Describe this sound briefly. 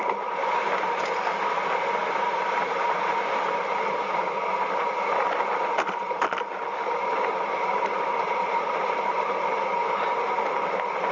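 Steady rush of wind and tyre noise on the microphone of a camera riding on a road bike at speed, broken by a few short knocks.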